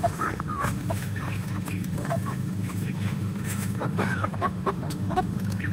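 Three-month-old chickens clucking and peeping softly, short calls scattered throughout, with one longer call right at the start.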